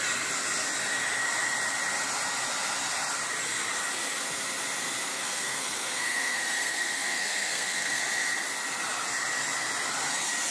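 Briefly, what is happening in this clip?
Hair dryer running steadily.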